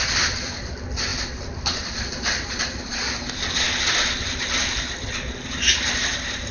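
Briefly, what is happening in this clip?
Kittens scrambling in and around a fabric cat play tunnel.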